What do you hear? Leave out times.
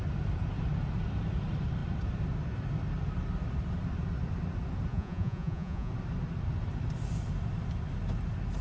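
Road and running noise heard inside the cabin of a moving car: a steady low rumble.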